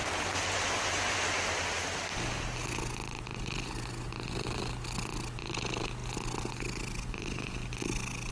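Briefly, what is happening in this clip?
Domestic cat purring close to the microphone.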